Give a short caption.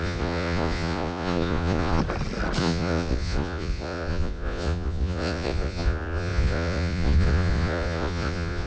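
Mountain bike descending a dirt forest trail at speed.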